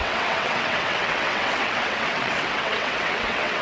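Steady crowd noise in an indoor basketball arena, an even hum of many spectators with no single sound standing out.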